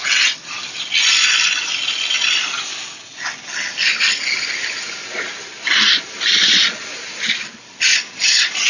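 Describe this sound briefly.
Ultimate Water Blaster garden-hose wand spraying a jet of water against a car's underbody, rinsing off degreaser and grime: a loud hiss of spray spattering off the metal and the ground.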